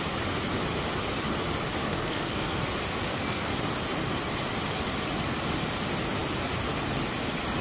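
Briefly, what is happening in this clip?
Waterfall crashing onto rock, a loud, steady rush of falling water.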